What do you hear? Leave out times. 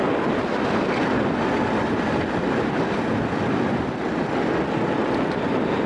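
Racing kart's engine running at speed through a lap, mixed with wind rushing over the onboard microphone. The sound is a steady, loud, noisy rush with small swells in level.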